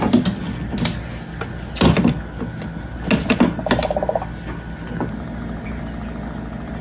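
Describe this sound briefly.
Hard plastic clunks and knocks as the Rotimatic roti maker's clear plastic ingredient containers and their orange lids are handled and pressed into place.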